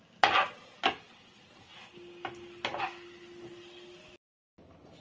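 A steel spatula stirring eggs and potatoes in thick masala paste in a dark frying pan, scraping and knocking against the metal with a few sharp strikes: one about half a second in, one at a second, and two close together near three seconds. The sound cuts off abruptly about four seconds in.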